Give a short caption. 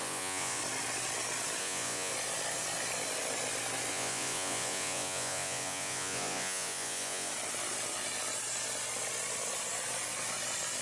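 Premix concrete spray-up rig running: a steady loud hiss of compressed air from the spray gun over a steady low hum from the pump.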